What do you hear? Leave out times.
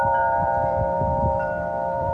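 Wind chimes ringing in the wind, several tones sounding together and struck again and again.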